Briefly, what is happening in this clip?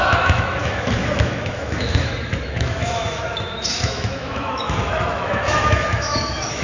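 A basketball bouncing and dribbling on a hardwood gym court, with short knocks throughout, in a large hall with reverberation.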